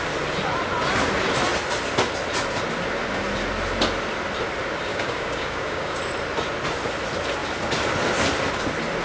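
Inside a moving Volvo Olympian three-axle double-decker bus: steady engine and road noise with a low hum, broken by scattered clicks and knocks from the rattling body and fittings, the sharpest about two and four seconds in.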